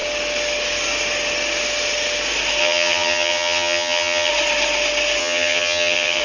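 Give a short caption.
Self-built bandsaw running and sawing lengthwise through a small log, a steady noise of motor, blade and cutting.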